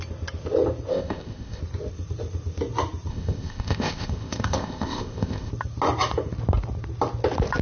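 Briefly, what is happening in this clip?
Perforated metal spatula scraping and knocking against a metal kadai as khoya (mawa) is stirred and roasted, in scattered clinks and scrapes.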